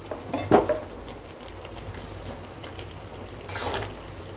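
Jaggery syrup with raw mango pieces bubbling at a boil in a kadai, a steady fizzing bubble. A spatula stirs the mix, with two short louder stirring sounds, one under a second in and one near four seconds.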